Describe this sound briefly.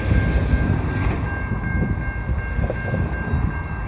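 Level-crossing warning bell ringing steadily while the crossing gates rise, over the low rumble of a departing freight train's last tank cars.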